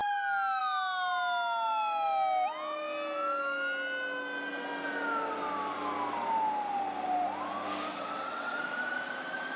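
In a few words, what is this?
fire engine siren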